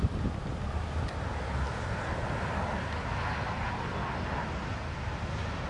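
Jet noise from a T-33 Shooting Star's single Allison J33 turbojet passing overhead: a steady rushing sound that builds from about one and a half seconds in, over a low rumble of wind on the microphone.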